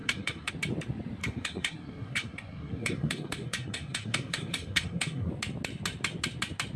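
Rapid light metal-on-metal taps, about five a second with a couple of brief pauses, as pliers tap a retaining pin back into an airgun's valve housing.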